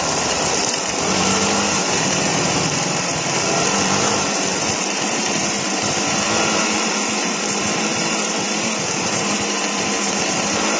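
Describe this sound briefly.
Single-cylinder four-stroke dirt bike engine running.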